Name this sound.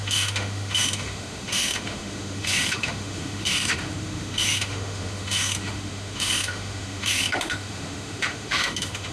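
ratchet wrench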